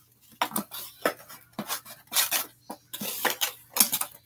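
Small hard items clacking and clinking together as they are handled and sorted by hand: a quick, irregular series of sharp clicks.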